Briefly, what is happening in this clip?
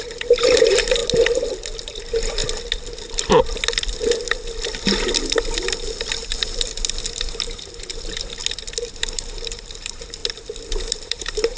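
Water swirling and bubbling around an action camera in its underwater housing, heard muffled through the case, with a hollow tone that swells and fades. Scattered sharp clicks come throughout.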